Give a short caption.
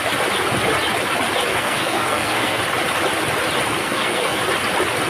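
Small stream running steadily through a narrow stone-lined channel, a continuous rush of flowing water.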